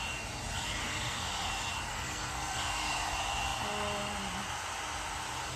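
One-step hot-air brush (hair dryer with built-in round brush) running as it is worked through wet hair: a steady blowing rush with a thin high whine.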